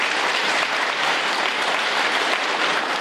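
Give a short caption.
Large audience applauding, dense and steady.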